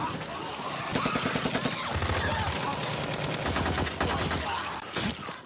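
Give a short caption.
Rapid automatic gunfire in a TV drama's sound mix.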